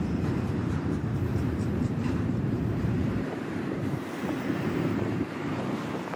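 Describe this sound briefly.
Double-stack container freight train rolling past, its cars rumbling along the rails, mixed with gusting wind buffeting the microphone that swells and dips.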